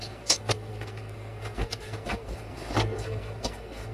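Tractor diesel engine idling steadily while it warms up, heard from inside the cab, with a string of sharp clicks and knocks from the steering wheel and cab controls being handled.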